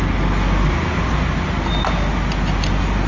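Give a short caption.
Small clicks and taps as a compression-tester hose is fitted into an engine's spark-plug well, over a steady background hum.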